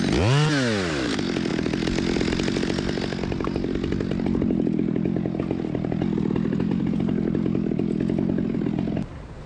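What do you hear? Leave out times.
Chainsaw revved in repeated rising-and-falling bursts.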